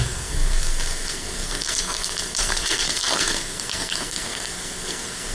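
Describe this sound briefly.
Trading-card pack wrapper being torn open and crinkled.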